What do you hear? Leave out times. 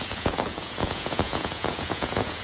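Aerial fireworks bursting overhead in a dense barrage: a continuous rapid crackling and popping.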